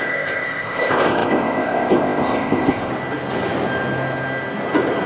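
Workshop machinery running with a steady high whine, over irregular metallic clatter and scattered knocks.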